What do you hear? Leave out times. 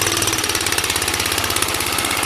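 Small Lister engine of a Wrigley auto truck chugging with a rapid beat as the truck is driven around. It grows fainter as the truck moves off.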